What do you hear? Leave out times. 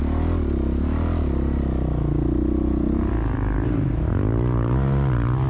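Motocross motorcycle engine noise, revving again and again, with the pitch rising and falling throughout.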